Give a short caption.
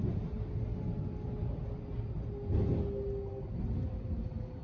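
Canada Line SkyTrain running along its elevated guideway, heard from inside the car: a steady low rumble with a faint whine that drifts in pitch.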